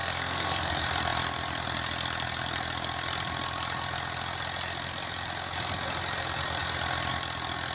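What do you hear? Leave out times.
Al Ghazi tractor's diesel engine running steadily under load, driving a wheat thresher, whose drum and fan add a loud whirring hiss and a thin steady hum over the engine.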